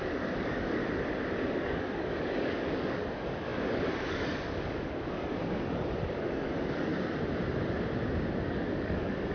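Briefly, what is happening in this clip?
Ocean surf breaking and washing over coastal rocks, a continuous rush that rises and falls with the swells, with wind buffeting the microphone.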